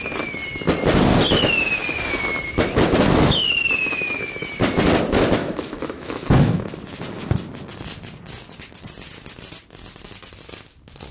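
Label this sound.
fireworks cake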